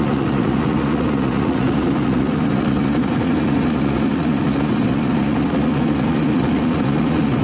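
Scania R580's V8 diesel engine running at a steady speed, heard up close at the engine.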